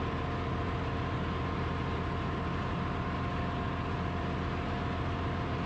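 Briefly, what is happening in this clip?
Steady, loud din of a ship's engine room: running engines and machinery making a low drone with a few constant whining tones above it.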